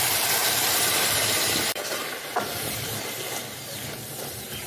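Water poured into a steel kadai of hot oil and fried jujubes hissing loudly as it flashes to steam, dying down after about two seconds to a quieter sizzle.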